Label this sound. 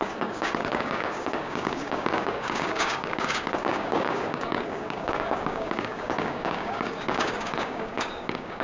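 crackling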